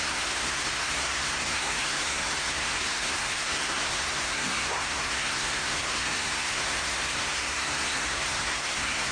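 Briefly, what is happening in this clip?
Steady, even hiss of running water splashing into a koi pond.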